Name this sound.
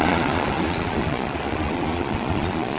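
ocean waves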